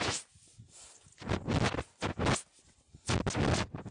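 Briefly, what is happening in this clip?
Handling noise from a phone held in the hand: fingers rubbing and scraping over the phone and its microphone, in loud irregular scratchy bursts with short quiet gaps.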